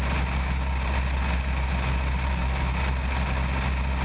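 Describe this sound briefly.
Light aircraft's piston engine droning steadily in cruise flight, with air rushing past the outside-mounted camera.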